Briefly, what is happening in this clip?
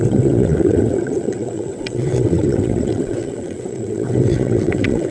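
Air bubbling underwater from surface-supplied diving helmets.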